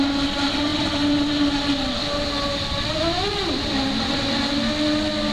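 Twin brushless outrunner motors of an RC race boat running at speed: a steady electric whine that dips in pitch and swings back up about two and a half seconds in, then splits into two close pitches near the end.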